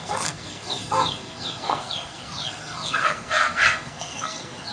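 Poultry calling: a string of short, high calls, each falling in pitch, several a second. Just after the start there is one sharp knock of a knife chopping fruit in a plastic basket.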